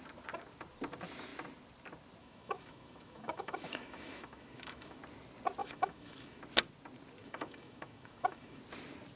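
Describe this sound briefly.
Chickens clucking close by, with short calls scattered through, mixed with sharp clicks from cable connectors being handled.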